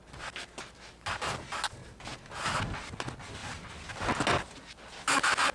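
A wooden 2x4 stud wall being wrestled upright into place: the lumber frame scrapes and knocks against the concrete floor and overhead framing, with a longer scrape near the middle and clusters of sharper wooden knocks toward the end.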